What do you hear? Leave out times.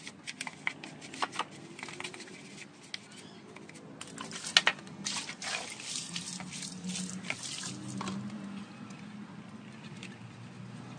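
Small brush scrubbing a wet plastic motorbike headlamp housing in soapy water: irregular scratchy strokes, with clicks and knocks of the plastic being handled and some wet squishing.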